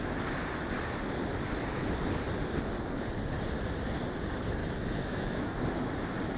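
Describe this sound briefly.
Steady rushing of wind on the microphone mixed with a mountain bike's tyres rolling over a dirt and gravel track.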